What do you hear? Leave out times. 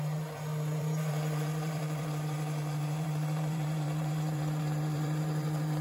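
CNC router spindle running steadily with a strong hum while its fine engraving bit cuts into a plexiglass sheet.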